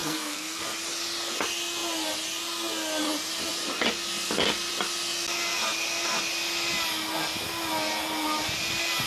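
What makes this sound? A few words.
angle grinder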